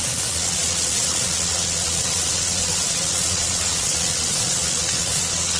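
Marinated beef slices sizzling in bubbling butter in a nonstick frying pan, a steady, loud sizzle that stops abruptly near the end.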